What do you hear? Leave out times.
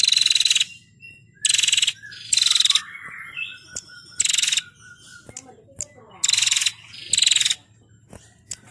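Female prenjak calling in its chattering 'ngetir' trill.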